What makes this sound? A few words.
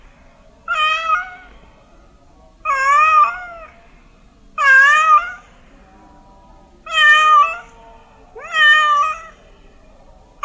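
cat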